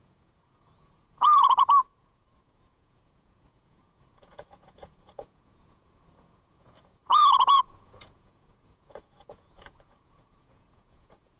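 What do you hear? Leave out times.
Zebra dove (perkutut) cooing.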